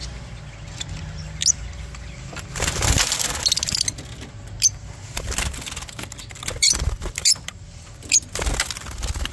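Lovebirds giving short, sharp chirps several times and flapping their wings as one flies off from a cloth held out to catch it, over the low rustle and rumble of handling.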